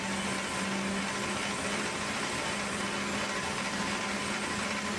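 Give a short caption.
Hyd-Mech S-20A Series II horizontal band saw running: a steady machine hum from the motor and blade drive.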